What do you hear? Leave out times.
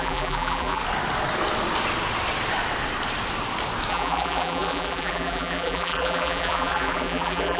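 Water drops falling and dripping into pools in a cave: a continuous patter of drips. A few louder drips stand out, some with a short ringing pitch.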